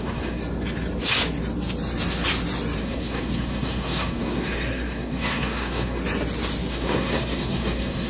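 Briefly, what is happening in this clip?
Intermittent rustling and handling noises from plastic-wrapped meat packaging and parchment paper being handled on a countertop.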